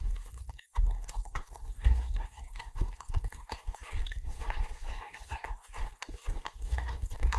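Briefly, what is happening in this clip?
Two Italian greyhounds eating a wet raw minced-beef mix from stainless steel bowls, licking and smacking at the metal as the bowls empty. A steady run of irregular wet clicks and slurps, with dull low knocks now and then.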